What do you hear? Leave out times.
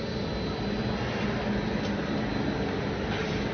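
Hat purlin roll forming machine running: a steady mechanical hum with level tones, opened by a sharp metallic knock.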